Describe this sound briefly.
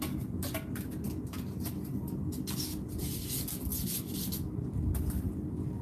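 Outdoor garden ambience: a steady low rumble with many faint, irregular ticks and crackles scattered through it.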